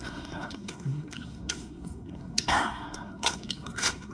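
Close-up mouth sounds of a person eating spicy instant noodles: chewing with wet clicks, a brief hiss a little past halfway, and crisp bites near the end as a piece of pickled yellow radish goes in.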